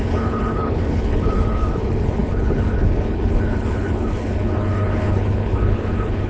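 Caterpillar 140M motor grader's diesel engine running steadily while its reverse alarm beeps about once a second as the machine backs up the dirt road.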